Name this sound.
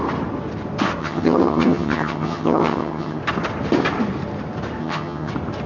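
tennis rally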